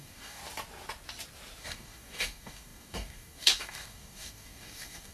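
Scattered light knocks and clicks from a thin wooden board being handled, with a dull thump about three seconds in and a sharp click just after it.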